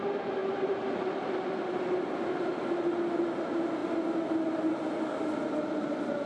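Type 81-717/714 metro train pulling into an underground station: a loud, steady rumble of wheels on rails with a whine that falls slowly in pitch as the train slows.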